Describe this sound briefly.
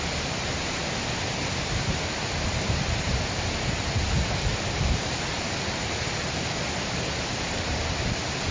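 Steady rush of stream water running over a low concrete ford and rocks, with irregular low rumbles of wind on the microphone.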